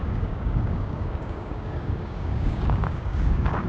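Low steady wind rumble on the microphone outdoors, with a few faint footsteps on dry ground in the last second.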